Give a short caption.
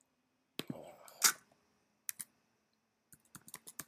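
Keyboard typing and clicking: a few scattered clicks.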